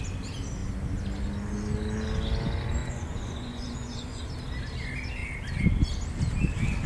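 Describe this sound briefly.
Outdoor background: birds chirping now and then over a steady low rumble.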